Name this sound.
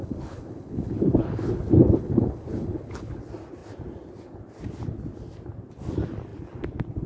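wind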